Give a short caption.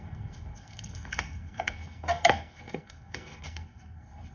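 Cardboard box of flameless tea-light candles being handled and closed: scattered clicks, rustles and scrapes.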